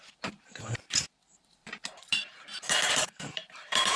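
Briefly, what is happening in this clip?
Metal clinks, knocks and scrapes with some ringing as a new universal joint's bearing caps are worked into a driveshaft yoke, near the limit of their travel and a little tight.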